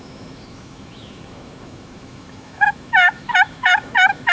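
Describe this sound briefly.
Hen turkey yelps on a turkey call, loud and close, in three runs.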